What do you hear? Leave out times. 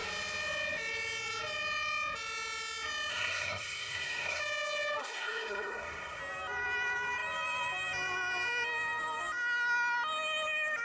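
Several German two-tone emergency sirens from a passing convoy of fire engines and ambulances, each alternating between two notes and sounding out of step with the others, over the running of truck engines.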